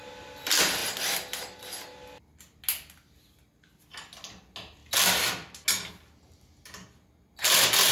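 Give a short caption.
Cordless impact wrench in about half a dozen short bursts, loosening the bolts that hold a tack-welded push bar to a van's front frame.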